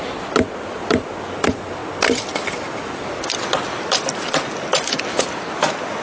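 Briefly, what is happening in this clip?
Wooden wedges being driven into a dead cedar log with a wooden club to split it lengthwise.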